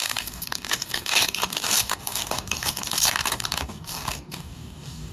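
Foil booster-pack wrapper of Pokémon trading cards being torn open and crinkled by hand: a dense crackling that goes on for about four seconds, then dies down.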